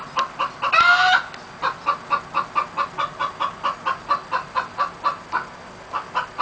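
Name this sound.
chicken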